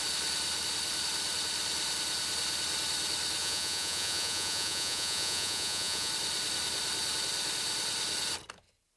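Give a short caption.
Cordless drill spinning a miniature Cison V-twin model engine over by its crankshaft in a start attempt. It runs in two long, steady runs with a short pause and a click between them. The engine does not fire because no fuel is reaching it.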